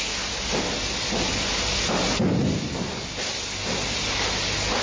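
A steady hiss at an underground mine face, with a low hum beneath it and a few dull thuds, the loudest about two and a half seconds in.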